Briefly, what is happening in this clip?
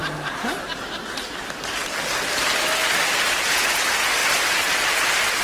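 Large theatre audience applauding.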